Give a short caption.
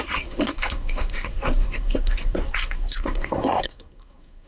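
Close-miked chewing.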